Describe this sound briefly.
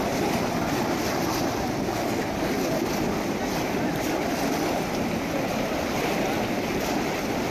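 Steady hubbub of a large crowd wading in shallow muddy water: many voices blending with constant splashing as conical bamboo basket traps are plunged into the water.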